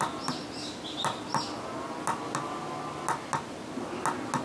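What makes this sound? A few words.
push-button switch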